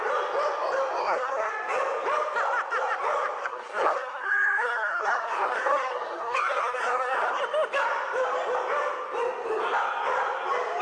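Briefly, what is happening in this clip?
A pack of dogs barking and yipping together without a break, the calls overlapping.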